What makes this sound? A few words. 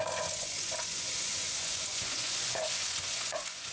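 frying onions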